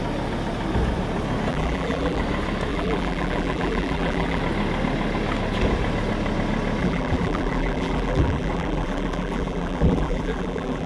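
Crowd murmuring over a vehicle engine idling, with a sharp knock about ten seconds in and a softer one about a second in.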